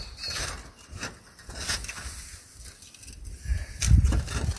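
Light scattered knocks and scuffs of footsteps on roof tiles, then a low rumble about three and a half seconds in.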